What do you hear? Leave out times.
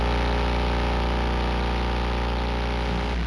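Brushless motors of a 3-inch FPV quadcopter idling while it sits on the ground.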